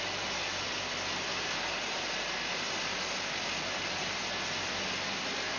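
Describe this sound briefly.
Liebherr R962 hydraulic crawler excavator's diesel engine running under load while it digs and swings. The engine drone is loud and steady, with its low note swelling and easing at times.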